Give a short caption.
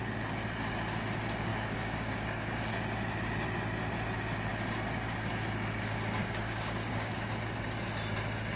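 Tractor diesel engine running steadily, with a low drone, while it drives a PTO-powered mini round baler that is picking up and rolling straw.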